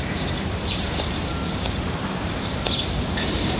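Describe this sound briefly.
Many small birds chirping, short high calls repeating throughout.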